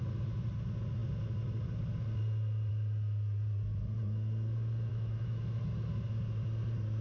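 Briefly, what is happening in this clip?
Motorcycle engine running steadily under way.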